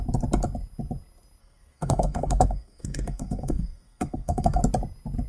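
Computer keyboard typing in several quick runs of keystrokes, with short pauses between the runs.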